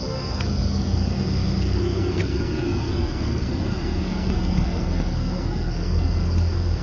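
Steady high-pitched drone of insects in the trees over a continuous low rumble.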